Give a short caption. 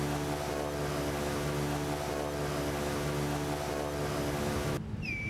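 Flying boat's engine running steadily.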